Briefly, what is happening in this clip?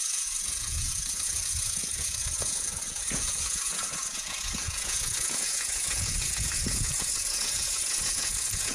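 Hand-cranked Cyclone bag seed spreader broadcasting wheat seed: a steady gear rattle and whir from the spinning spreader as it is cranked while walking.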